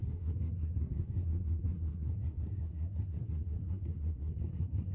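2001 Chevy Silverado's engine on long-tube headers and a 3-inch straight pipe, idling with a steady, low exhaust drone heard from inside the cab.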